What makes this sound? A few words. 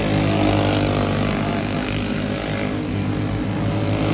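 race car engine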